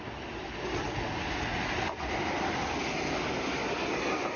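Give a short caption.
A diesel locomotive hauling a rake of coaches passes through the station.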